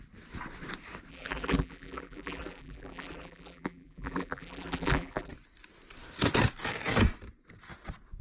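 Cardboard shipping box being handled and opened: rustling and scraping of cardboard and packing material, with several louder knocks and scrapes about one and a half, five, and six and a half seconds in.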